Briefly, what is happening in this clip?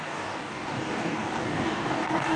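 00 gauge model trains running around the layout's track, a steady mechanical running noise of wheels and motors.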